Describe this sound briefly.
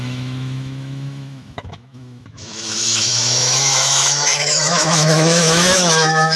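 Rally cars at high revs on an asphalt stage. One car goes by with a couple of gear changes.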